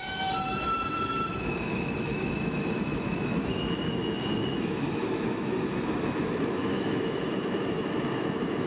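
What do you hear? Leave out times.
New York City Subway R160 train pulling out of a station: a steady, loud rumble of wheels on rail, with high-pitched wheel squeal that comes and goes.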